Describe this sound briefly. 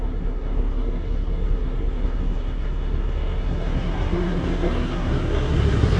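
A car passing close by.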